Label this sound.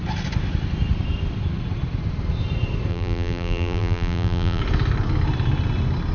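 motorcycle engine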